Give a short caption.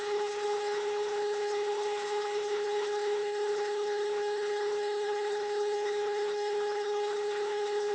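A steady humming drone of several held tones.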